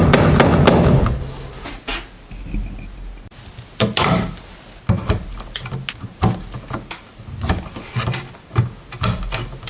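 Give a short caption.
Hands working electrical cable into a plastic electrical box: scattered clicks, knocks and rustles of cable, box and wire stripper.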